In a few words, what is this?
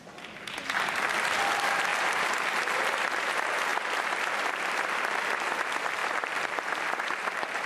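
applause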